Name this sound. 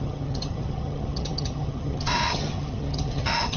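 computer mouse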